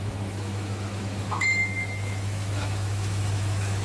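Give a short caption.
Water poured from a stainless-steel electric kettle into a pot of chicken in tomato sauce, over a steady low hum.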